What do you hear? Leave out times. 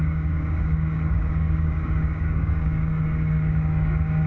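Motorboat engine running steadily at a constant speed, its pitch unchanging throughout.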